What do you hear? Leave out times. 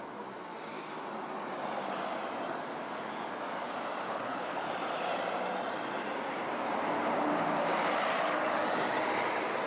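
Street traffic noise: vehicles passing on the road.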